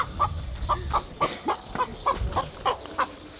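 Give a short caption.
Chicken squawking and clucking in alarm while it is chased. A loud squawk comes first.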